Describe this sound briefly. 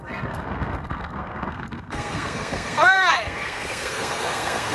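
A tractor engine running steadily.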